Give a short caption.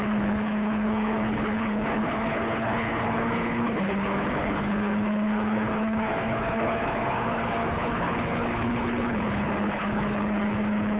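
Renault Clio Cup III race car's 2.0-litre four-cylinder engine running hard at high revs, heard loud from inside the cockpit over road and wind noise. Its pitch holds steady and steps down or dips briefly several times at gear changes.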